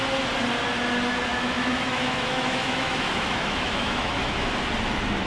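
Open-wheel race car's engine, recorded by its onboard camera, running at high revs along a straight. Heavy wind and road noise sit under it, and the pitch sags slightly toward the end.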